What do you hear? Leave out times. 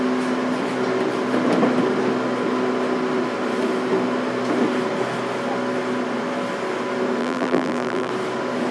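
Interior sound of a JR Kyushu 415 series 1500-subseries electric train car (MoHa 415-1512): a steady hum with several constant-pitch tones and a few light clicks, at an even level.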